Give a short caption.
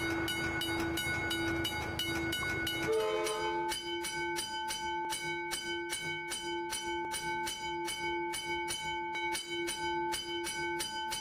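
Three Australian level crossing teardrop bells, one after another, each striking its gong in a rapid, even run of rings. First a McK&H aluminium teardrop.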